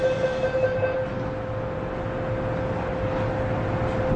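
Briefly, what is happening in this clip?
Running noise inside an MTR M-train metro car.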